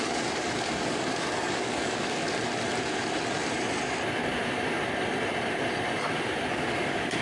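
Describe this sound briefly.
Besan-coated potato fingers deep-frying in hot ghee in an iron kadhai: a steady sizzle and bubble.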